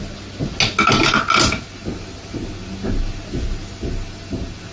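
Hands handling a loose speaker driver with its foam and wires against a plastic housing: a quick cluster of clicks and scrapes about a second in, then faint soft taps and rustling.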